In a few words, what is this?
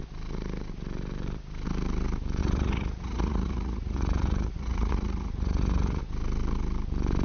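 cat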